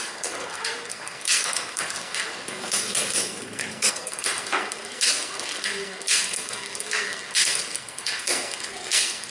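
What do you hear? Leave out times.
Bicycle drivetrain running as the rear wheel is spun.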